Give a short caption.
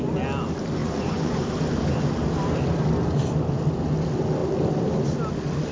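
Distant jet roar from the Blue Angels' F/A-18 Hornets flying in formation.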